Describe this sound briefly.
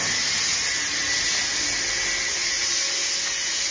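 Automatic cup filling and sealing machine running: a steady high hiss with a faint low hum beneath.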